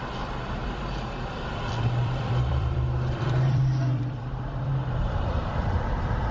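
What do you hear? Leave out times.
Car driving, heard from inside the cabin: steady low road and engine rumble.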